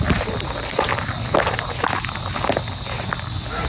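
Footsteps of a person walking quickly across grass, a soft strike about every half second, over a steady high hiss.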